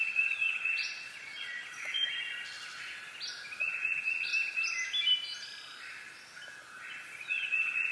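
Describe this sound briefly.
Budgerigars chirping and warbling.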